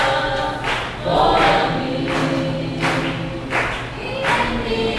neoscenes: baptismal singing at the YMCA
30 September 2007, ~13:00